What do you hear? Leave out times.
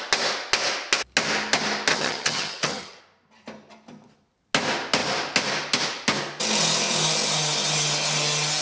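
Angle grinder grinding and cutting sheet steel, alternating with runs of rapid hammer blows driving a chisel against the steel to knock off welded pieces.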